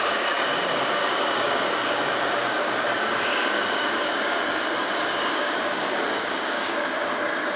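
Electric hydraulic pump of a 1/14-scale RC tipper truck whining steadily as it raises the dump bed to tip the load, over the truck's idling engine sound; the whine switches on at the start and cuts off about seven seconds in.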